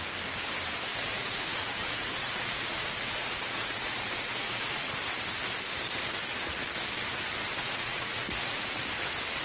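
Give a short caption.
Steady rain falling on wet ground, an even hiss with a few sharper single drop impacts standing out.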